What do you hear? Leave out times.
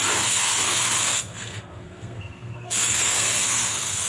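Compressed-air gravity-feed paint spray gun spraying a car body panel: a loud, steady hiss of air and atomised paint.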